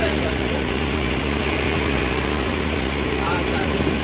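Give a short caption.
Steady hum of a moving road vehicle with passing traffic, heard from inside an open-sided vehicle, with indistinct voices now and then.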